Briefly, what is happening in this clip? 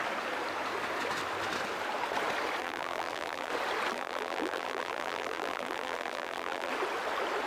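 Mountain river running fast over stones in shallow riffles.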